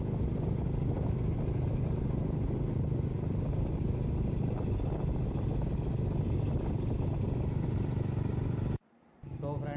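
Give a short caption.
Motorbike engine running steadily while riding along a road, with heavy wind rushing over the microphone.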